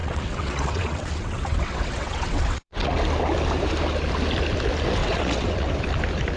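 Gentle lapping of shallow water at a sandy shore with light wind on the microphone, a steady wash of noise with faint scattered ticks. The sound cuts out completely for an instant about two and a half seconds in, then resumes a little louder.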